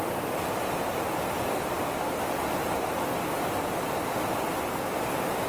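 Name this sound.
aircraft cabin noise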